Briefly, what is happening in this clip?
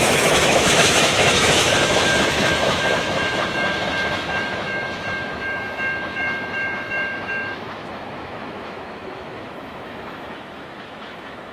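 Freight cars of a passing train rolling by, their wheels clicking over the rail joints.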